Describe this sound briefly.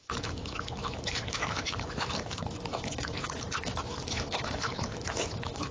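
A corgi chewing and crunching food close to the microphone, with many sharp irregular crunches.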